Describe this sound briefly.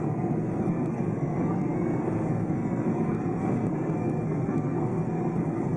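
Steady cabin noise inside a Boeing 777-200 airliner in flight: an even, low drone of jet engines and rushing airflow that holds constant throughout, with a few faint steady tones above it.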